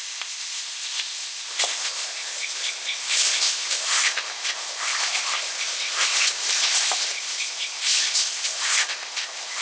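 Rustling and crunching in dry leaf litter from a person moving about while handling a wooden pole, with a few sharp clicks and knocks. The rustling starts about two seconds in, over a faint steady insect hiss.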